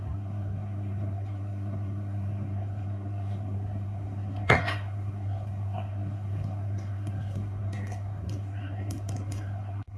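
A metal spoon tapping and clinking against a plastic cup while salt is stirred into water, with one sharp clink about four and a half seconds in and a few faint ticks later. A steady low hum runs underneath.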